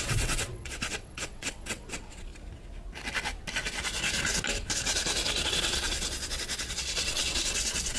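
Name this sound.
rubbing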